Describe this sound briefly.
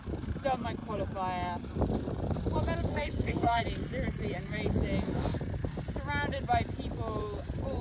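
Strong wind buffeting the microphone, a dense low rumble, with a woman talking underneath and her words largely drowned out.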